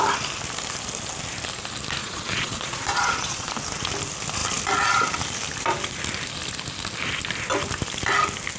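Thin seared beef slices sizzling faintly in oil in a frying pan as metal tongs lift them out, with several sharp clicks of the tongs against the pan; the meat is fully browned and being taken off the heat.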